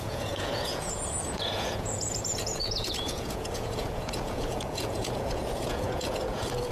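A songbird singing: a short high chirp about a second in, then a quick run of notes falling in pitch between two and three seconds in. Under it come scattered light ticks and rustles of hands working soil while planting.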